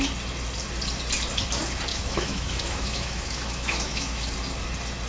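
Kitchen sink tap running while hands are washed and scrubbed under the stream, with scattered small splashes.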